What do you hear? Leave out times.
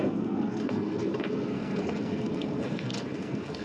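Moored boat's inboard engine idling, a steady low burble with water splashing and trickling at the hull. Scattered sharp ticks run throughout.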